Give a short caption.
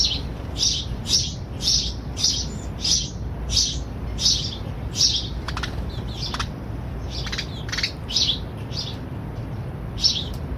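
Baby hummingbird chirping.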